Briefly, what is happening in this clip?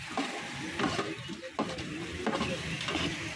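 A metal plate scraping and scooping cooked rice out of a large metal cooking pot.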